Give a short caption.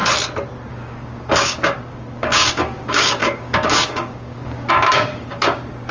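Socket ratchet on a long extension clicking in short runs as steel skid plate bolts are driven in, over a steady low hum.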